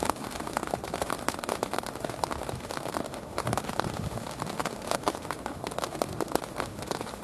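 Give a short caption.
Steady rain falling, heard as a dense, continuous run of small drop hits.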